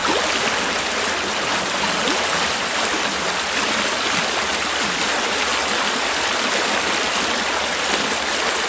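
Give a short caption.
Shallow, fast-flowing river rushing steadily over rocks and riffles, a continuous, even hiss of moving water.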